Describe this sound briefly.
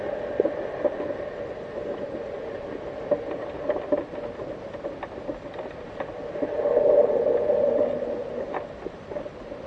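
Muffled underwater ambience heard through a camera's waterproof housing inside a wire-mesh crawfish trap: a steady dull hum with scattered faint clicks and ticks.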